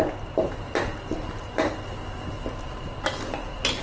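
Metal spatula knocking and scraping against an aluminium wok while stirring frog meat through thick curry paste, about six sharp clacks at uneven intervals.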